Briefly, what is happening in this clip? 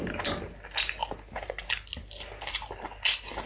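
Close-miked eating: a man chewing and biting with wet smacking mouth sounds, mixed with crunchy bites into a whole raw cucumber. The bites come as frequent, irregular sharp clicks.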